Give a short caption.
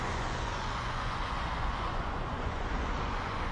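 Boeing 747-400's four Rolls-Royce RB211-524G turbofans at full takeoff power as the jet climbs away.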